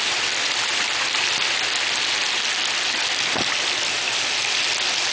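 Heavy rain falling onto canal water, a steady, dense hiss of drops. One louder drop hits about three and a half seconds in.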